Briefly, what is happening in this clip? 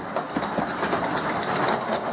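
Miniature steam locomotive running with a passenger train, its chuffing and wheel noise steady and rising and falling as it passes.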